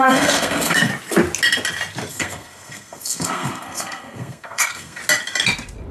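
Spoons clinking against soup plates at a table, a string of sharp clinks, some ringing briefly. Near the end the clinking stops and a low steady rumble takes over.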